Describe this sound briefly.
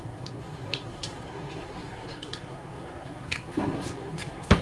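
A man chewing food close to the microphone.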